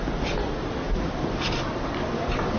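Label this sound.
footsteps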